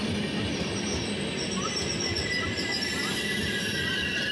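Passenger train of LHB coaches rolling past, wheels rumbling and knocking over the track, with high-pitched wheel squeal in several tones building from about halfway and loudest near the end.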